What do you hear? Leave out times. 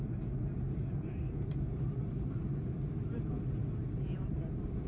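Cabin sound of an Airbus A330-200 taxiing on its Rolls-Royce Trent 700 engines at idle thrust: a steady low engine drone and taxi rumble, with a few faint clicks.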